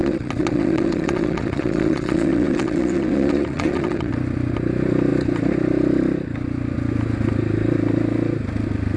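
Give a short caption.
Asian Beast 250 dirt bike's engine running under way through its loud exhaust.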